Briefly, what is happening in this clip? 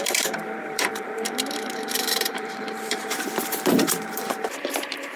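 Metal hand tools clinking and clicking as bolts are fitted under a car: a socket ratchet and spanner working on fasteners, in irregular clusters of sharp clicks, over a faint steady hum.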